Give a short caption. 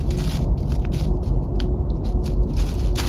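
Gray squirrel foraging in dry fallen oak leaves: a run of short, crackly leaf rustles and scratches, faint.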